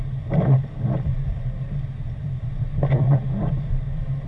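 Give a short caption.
Steady low drone of a car driving on a wet road, heard from inside the cabin.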